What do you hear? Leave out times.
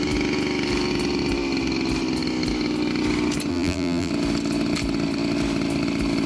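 Small two-stroke engine running steadily at speed while it turns an air-conditioner fan motor used as a generator.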